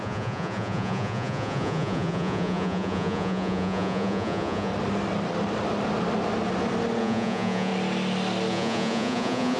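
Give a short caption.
Super stock pulling tractor engine under full load, running loud and steady while its pitch slowly climbs.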